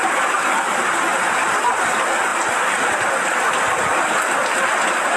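Fast-flowing floodwater rushing along a street, a steady, even rushing noise.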